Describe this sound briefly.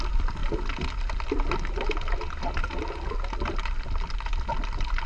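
Underwater ambience heard through a GoPro's waterproof housing: a steady muffled rumble of moving water with a scattering of small clicks and crackles.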